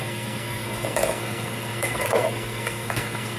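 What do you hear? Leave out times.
Hands handling a Raspberry Pi's clear plastic case, its strap and cables on a wooden board: scattered light clicks and knocks.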